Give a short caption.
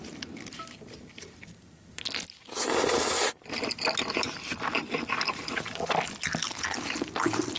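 Close-miked slurping and chewing of spicy jjolmyeon noodles: four loud slurps spread through, with steady wet chewing and small mouth clicks between them.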